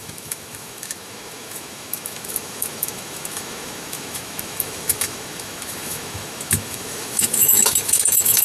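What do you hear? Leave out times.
A bunch of keys on a ring jangling against an Abus padlock as it is handled, in four short bursts, with quieter metallic clicks and handling in between.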